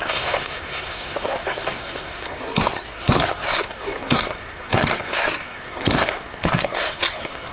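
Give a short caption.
Backpack brush cutter's recoil starter pulled several times, with ratcheting, whirring pulls and clicks. The pulls are made awkwardly with the machine still on the back, and the engine does not catch.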